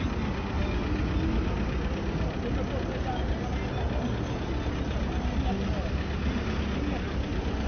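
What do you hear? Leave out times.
Steady noise of busy road traffic: car and bus engines running close by, with voices mixed in.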